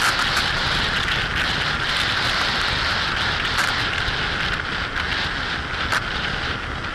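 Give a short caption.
Wind rushing and buffeting over an action camera's microphone on a motorcycle at cruising speed, with frequent crackles, over the low running noise of the Suzuki SV1000S V-twin engine.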